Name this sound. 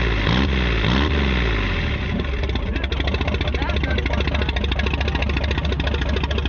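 car engine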